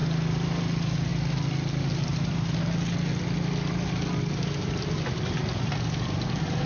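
A steady, low engine-like hum runs without a break under a constant even hiss.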